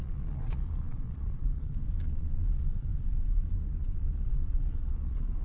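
Steady low rumble of a car's engine and tyres on the road, heard from inside the cabin while driving, growing slightly louder about one and a half seconds in.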